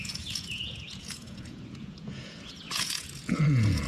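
Small clicks and knocks of hands handling gear in a kayak, with a cluster of clicks about three seconds in and then a low sound sliding down in pitch for under a second near the end. A bird chirps briefly at the start.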